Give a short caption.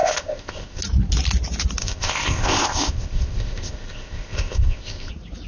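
Plastic photocard sleeves, cardboard backing boards and tape being handled: irregular crinkling and rustling in short clusters, with brief tearing sounds.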